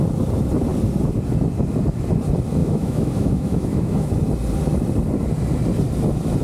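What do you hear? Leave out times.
Kawasaki Z650 parallel-twin engine running steadily while the motorcycle is ridden.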